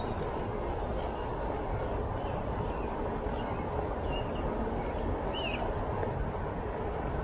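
Steady wind and road rumble on the microphone of a rider moving along a paved road, with birds chirping in short calls several times over it.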